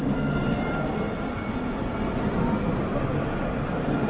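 Electric tram running past close by: steady rumble of steel wheels on rail, with the high whine of its electric traction motors.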